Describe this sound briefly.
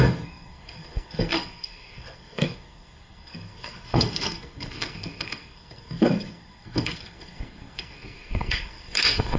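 Cardboard box and packing pieces being handled: irregular knocks, thumps, scrapes and rustles, in two busy spells with a quieter stretch between.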